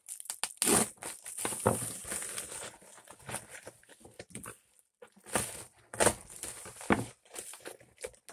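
A plastic mailer bag crinkling and crackling in irregular bursts as it is handled and opened by hand.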